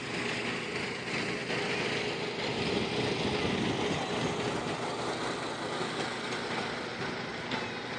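Cockshutt 1900 tractor's four-cylinder two-stroke 4-53 Detroit Diesel engine running steadily while the tractor stands hitched to the pulling sled, not yet under load.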